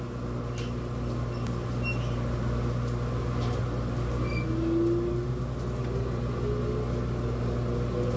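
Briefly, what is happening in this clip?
JR Kyushu 811-series electric train pulling away from a station, heard from inside the car: a steady low hum.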